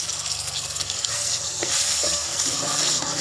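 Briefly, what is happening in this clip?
Ground tomato-and-onion paste sizzling in hot oil in a metal pot.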